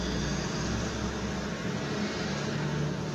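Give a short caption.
Steady background hiss and low hum of room noise.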